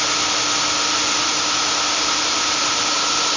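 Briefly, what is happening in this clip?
Belt grinder running steadily, its abrasive belt grinding the knife's handle against the contact wheel: an even, hissing grind over a constant machine whine.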